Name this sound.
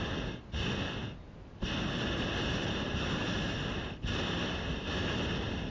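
balloon burner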